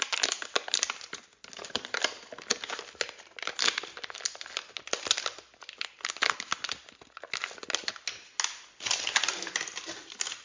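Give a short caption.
Fingers pressing and scooping slime out of the wells of a plastic palette tray, with dense sticky crackling.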